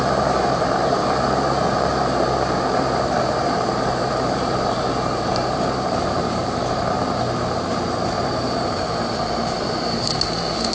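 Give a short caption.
Aster BR 96 live-steam model locomotive standing with a steady rushing hiss that fades slightly.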